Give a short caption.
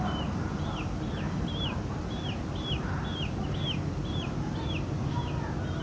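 Chicks about 20 days old peeping continuously.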